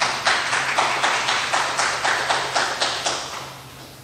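A small audience applauding, with individual claps coming about five a second. It dies away after about three and a half seconds.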